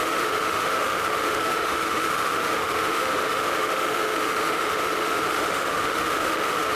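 Rieju RS2 Matrix Pro motorcycle engine idling steadily at a constant pitch.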